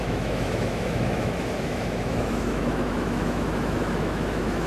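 Steady rush of wind and sea water heard from aboard a boat running offshore, with a low engine drone underneath.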